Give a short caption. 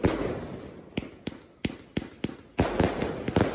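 Retribution firework going off in rapid volleys of sharp shots and bursts, each volley trailing off into echo.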